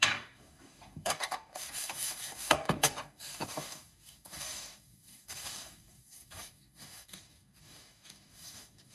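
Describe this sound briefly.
Kitchen handling sounds.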